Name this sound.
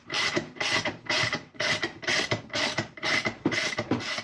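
ratchet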